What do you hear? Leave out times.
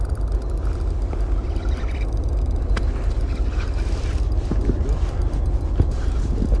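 Wind rumbling steadily on the microphone, with scattered light clicks from an ice-fishing spinning reel being worked against a large lake trout on the line.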